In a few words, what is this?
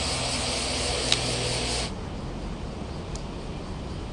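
vehicle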